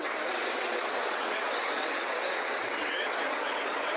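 Spectators in a gymnasium applauding, starting suddenly and carrying on steadily, with crowd voices mixed in.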